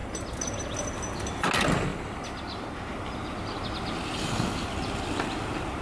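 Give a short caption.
Glass back door being unlatched and pushed open.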